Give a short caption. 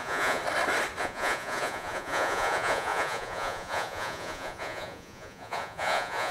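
Several five-week-old golden retriever puppies crunching and chewing dry kibble from plastic bowls: a dense, unbroken clatter of small crunches from many mouths at once.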